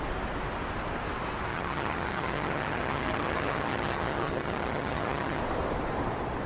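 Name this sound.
ocean waves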